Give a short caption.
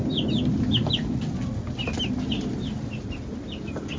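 A flock of young broiler chicks, about ten days old, peeping continuously: many short, high chirps overlapping without pause. Underneath is a low rumble, with a few sharp clicks.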